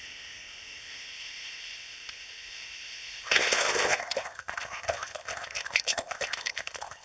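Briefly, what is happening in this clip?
Small river waterfall: a steady, fainter rush of falling water.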